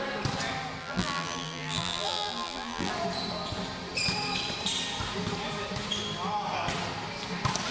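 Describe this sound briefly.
Indoor volleyball rally: the ball is struck again and again with sharp slaps, players call out to each other, and shoes give brief high squeaks on the hardwood court floor.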